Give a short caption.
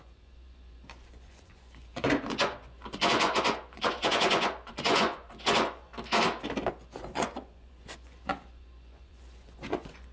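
Carpentry work on a wooden newel post: scattered knocks and clicks.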